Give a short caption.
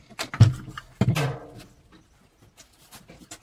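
Metal scrap parts and hand tools clinking and clattering in irregular knocks.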